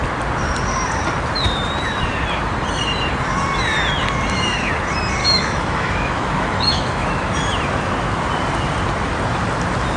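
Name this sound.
duck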